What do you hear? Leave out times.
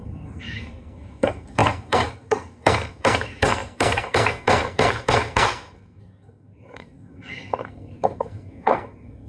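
Claw hammer driving nails into the wooden boards of a small hive box, in quick runs of rapid blows with pauses between.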